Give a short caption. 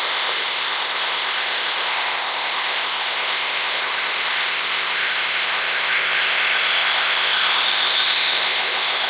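Model railway freight train running along the track.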